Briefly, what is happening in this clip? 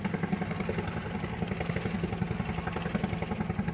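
Firefighting helicopter's rotor beating steadily in a low hover as it fills a water bucket slung beneath it.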